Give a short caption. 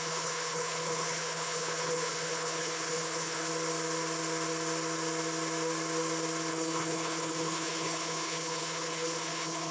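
Homemade Tesla turbine spinning near 9,700–9,800 rpm on 15 psi of compressed air.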